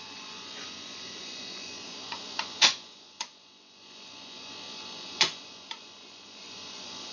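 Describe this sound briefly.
A spoon clinking sharply against a ceramic plate about half a dozen times, over a steady electrical hum.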